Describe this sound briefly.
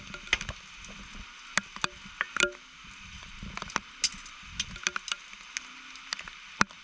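Footsteps rustling and crackling through dry grass and twigs, with many scattered sharp clicks and snaps, over a steady high chorus of calling frogs and insects.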